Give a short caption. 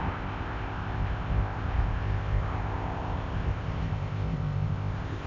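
Road traffic on a city street: a steady wash of car engine and tyre noise.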